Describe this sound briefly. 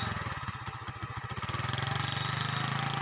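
Tractor engine sound.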